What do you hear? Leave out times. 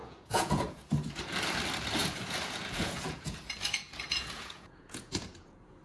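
Knocks, thunks and rattles of boxed engine parts being handled and set on a rolling steel utility cart.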